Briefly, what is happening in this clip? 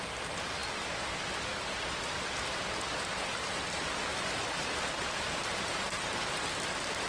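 Steady rain falling, a dense hiss of drops that grows slowly louder.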